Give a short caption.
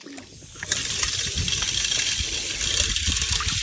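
Water spraying from an outdoor foot-wash faucet onto bare feet and splashing into a stone basin.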